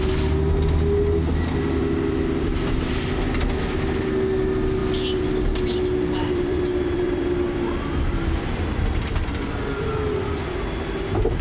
Sound effects > Vehicles
2003 New Flyer D40LF Transit Bus #1 (MiWay 0317)
I recorded the engine and transmission sounds when riding the Mississauga Transit/MiWay buses. This is a recording of a 2003 New Flyer D40LF transit bus, equipped with a Cummins ISL I6 diesel engine and Voith D864.3E 4-speed automatic transmission. This bus was retired from service in 2023.
bus, d40lf, d40lfr, driving, engine, miway, public, transit, transmission, voith